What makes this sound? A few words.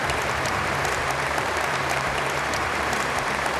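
applause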